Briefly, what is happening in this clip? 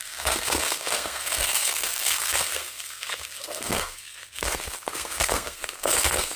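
Plastic bubble wrap crinkling and crackling as it is handled, pulled and torn away from a cardboard shipping box, with frequent sharp irregular cracks.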